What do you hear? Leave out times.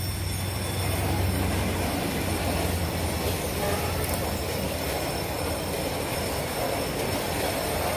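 Passenger train rolling past a level crossing.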